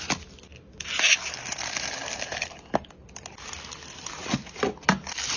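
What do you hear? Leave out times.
Hard plastic clicks and knocks as an acrylic lipstick holder is handled and lipstick tubes are set into its compartments.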